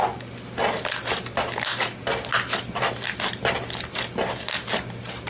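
Clear slime with blue eyeshadow mixed in, kneaded and pressed by hand, giving a run of sharp sticky pops and clicks. They are densest from about a half to four and a half seconds in and die down near the end.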